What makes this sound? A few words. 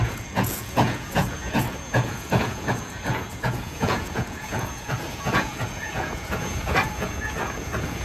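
steam locomotive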